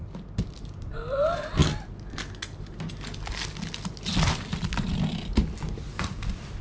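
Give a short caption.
Cardboard box and black plastic wrapping being handled and torn open: rustling and crinkling with scattered knocks and thumps on the cardboard.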